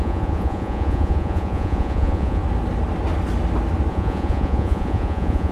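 A steady low mechanical rumble with a constant mid-pitched hum over it, unchanging throughout.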